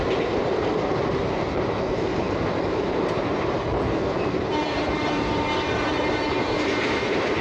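Passenger train running at speed, heard from an open coach doorway: a steady rumble of wheels on rail with rushing air. About four and a half seconds in, a train horn starts and is held to the end.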